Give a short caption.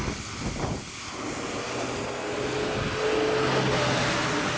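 Wind buffeting the microphone and tyres hissing on a wet road while riding in the rain.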